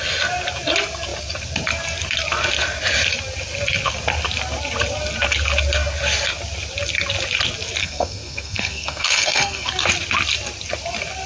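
Close-up eating by hand: fingers squishing and mixing lemon rice with dal in a steel plate, with wet sticky clicks and chewing. The sound comes in many short, scattered clicks and crackles, with a louder cluster about nine seconds in.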